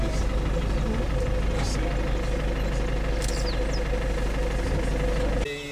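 Safari vehicle's engine running while driving: a steady hum over a heavy low rumble. It cuts off suddenly near the end.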